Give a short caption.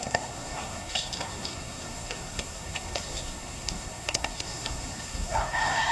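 Backyard chickens.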